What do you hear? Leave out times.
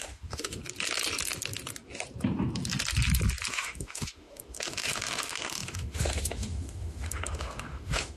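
Crunchy foam-bead slime being pressed and kneaded by a gloved hand: irregular crackling and crunching as the beads pop and squish, swelling and fading in uneven surges.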